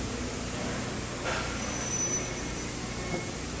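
Steady low background rumble, with a short rustle about one and a half seconds in.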